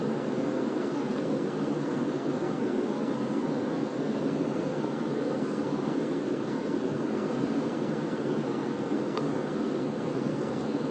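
Steady, unchanging room hum with no speech, like an air conditioner or fan running, with a couple of faint clicks.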